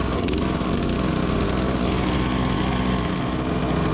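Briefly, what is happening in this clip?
Honda snowblower's engine running steadily under load as it cuts through deep snow and throws it from the chute. Its note sags briefly several times as the load comes on.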